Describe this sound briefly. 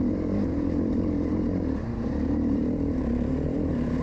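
KTM 350 XCF dirt bike's single-cylinder four-stroke engine working hard on a loose gravel trail, revs rising and falling over and over with throttle and gear changes.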